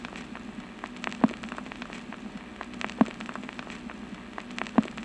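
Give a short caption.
Steady crackle and hiss over a low hum.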